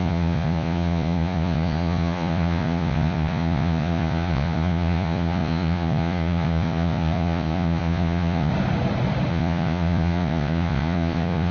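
Steady low roar and hum of a glass factory's hot shop, the furnaces and glory holes running, holding constant throughout.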